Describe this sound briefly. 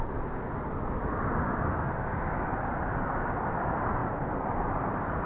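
Airbus A380 on final approach with its landing gear down. Its four jet engines make a steady low rumble and rushing noise.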